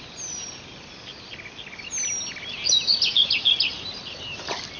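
Songbirds calling in riverside vegetation: short high whistles that slide downward, and a quick run of chirps about three seconds in, over a faint steady hiss. A brief knock sounds near the end.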